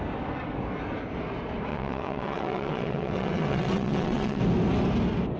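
Fighter jet's engine noise overhead, a deep rumble with hiss that builds to its loudest about three and a half seconds in, then drops off suddenly about five seconds in.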